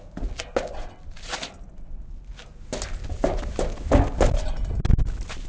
FX Footsteps Metal 01
feet, foley, foot, footstep, footsteps, shoe, step, steps, walk, walking